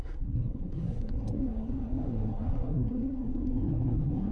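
2019 Dodge Charger Pursuit's 5.7-litre HEMI V8 accelerating hard through its rear-muffler-deleted exhaust: revs climb, drop sharply at an upshift about three seconds in, then climb again.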